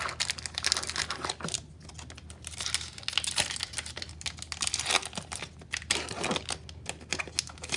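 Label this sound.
foil wrapper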